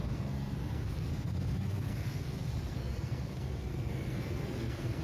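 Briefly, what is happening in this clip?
Steady hiss of rain and wet road noise, with the engines of auto-rickshaws, motorcycles and cars running in street traffic.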